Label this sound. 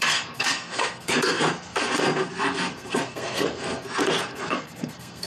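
rubbing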